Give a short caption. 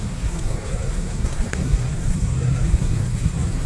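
Footsteps rustling through wet dead leaves and grass while walking, over a steady low rumble of wind on the microphone.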